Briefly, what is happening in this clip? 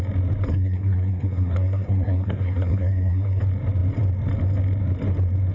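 Steady, loud low rumble from a seat-post-mounted GoPro in its housing on a moving bicycle: wind on the microphone and road vibration coming up through the mount.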